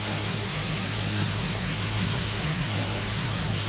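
Steady hiss with a low electrical hum underneath: background noise of an old film soundtrack transferred from VHS tape, with no distinct sound events.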